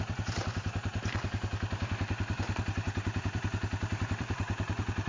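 Side-by-side UTV engine idling with a steady, even pulsing beat, about ten pulses a second.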